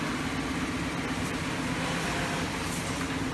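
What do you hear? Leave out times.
Steady machinery noise of a garment-sewing workshop: a constant low drone and hiss, with a few light clicks.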